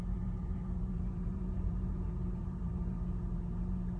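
Steady low hum of a car idling, heard inside the cabin, with one constant low tone over a rumble.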